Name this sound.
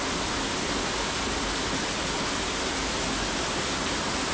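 rushing noise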